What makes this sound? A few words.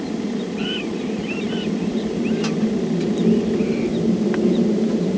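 prairie dog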